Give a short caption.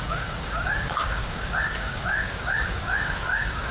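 Outdoor wildlife chorus.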